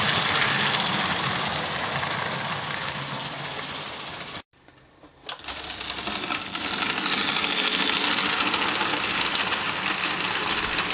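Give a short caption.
Model J50 tank locomotive running along the track: a steady mechanical whirr and rattle from its small electric motor and wheels. It breaks off sharply a few times and starts again.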